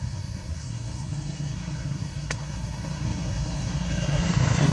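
A motor vehicle's engine approaching, its hum and noise growing steadily louder to a peak at the end. A single sharp click is heard about halfway through.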